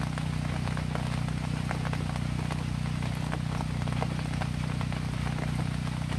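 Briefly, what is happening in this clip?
Steady rain falling, heard as an even hiss of fine drops, over a steady low hum.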